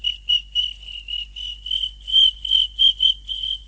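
Crickets chirping: a steady run of short, high-pitched pulses, about four a second, over a faint low hum.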